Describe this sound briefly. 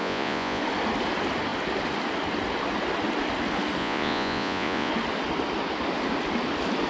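River water rushing steadily over a shallow riffle, an even, unbroken flow.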